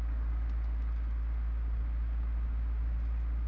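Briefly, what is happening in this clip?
1994 Nissan Primera P10 1.6 SLX's 1.6-litre four-cylinder petrol engine and exhaust running under way with a steady deep drone.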